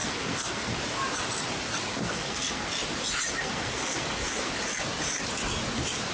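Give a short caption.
Pointed wooden modelling tool scraping and pressing along the rim of a soft clay slab plate.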